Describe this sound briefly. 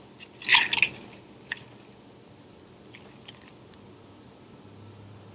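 Small jewelry pliers clicking and scraping on thin silver wire as it is wrapped around a bead, with faint metallic ticks and handling rustles.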